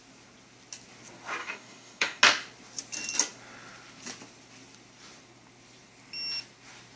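Dental LED curing light giving two short high beeps about three seconds apart while it light-cures the retainer adhesive. A few faint clicks and knocks come in between, the sharpest about two seconds in and the loudest thing heard.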